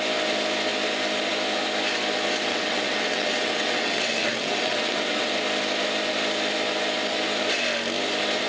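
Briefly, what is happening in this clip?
Small engine driving a forage chopper, running steadily at high speed while green fodder is fed in and chopped.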